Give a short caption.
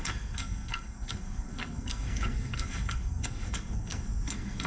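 Rapid, irregular light metallic clicks and ticks from a shop press being worked by hand while a new bushing is pressed into a Stern adjustable control arm.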